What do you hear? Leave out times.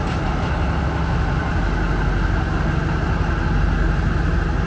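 Diesel-electric locomotive of the State Railway of Thailand running as it hauls a passenger train slowly past, a steady engine hum with the rumble of the coaches rolling on the rails.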